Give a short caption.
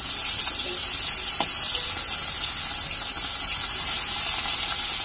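Fish pieces shallow-frying in hot oil in a steel kadai: a steady high sizzle.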